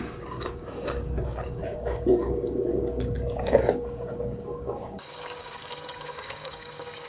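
Close-miked wet mouth sounds of someone eating rice and fried chicken by hand: chewing and lip smacking, with many small clicks. About four and a half seconds in, the sound turns thinner and crackly.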